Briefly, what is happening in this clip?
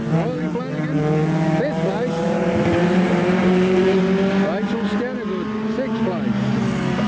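Engines of several small sedan race cars running hard around a dirt speedway oval, their pitch climbing and falling as they lap.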